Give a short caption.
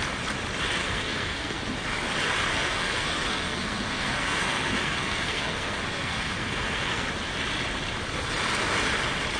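Small lake waves lapping and washing over a pebble shore.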